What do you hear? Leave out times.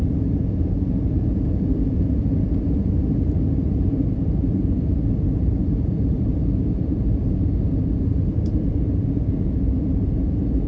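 Steady cabin noise inside an Airbus A320-214 on approach: the low rumble of airflow and its CFM56 turbofan engines, with a steady hum running through it.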